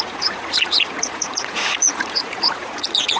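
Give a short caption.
White-throated dipper singing: a long, continuous run of quick, high notes over a faint, steady rush of river water.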